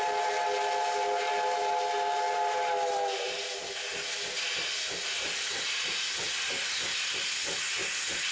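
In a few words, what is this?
steam locomotive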